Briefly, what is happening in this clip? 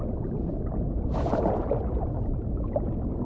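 Underwater ambience: a steady low rumble with four short rushes of bubbling, swirling water.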